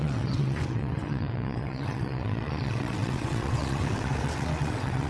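Steady low outdoor rumble and hiss with no distinct events.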